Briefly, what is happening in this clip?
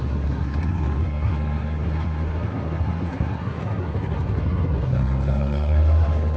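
Farm tractor engine running steadily while towing a hay mower across a field, its note shifting in pitch and loudness a few times.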